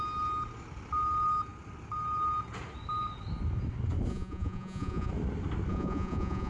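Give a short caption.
Rear-loader garbage truck backing up.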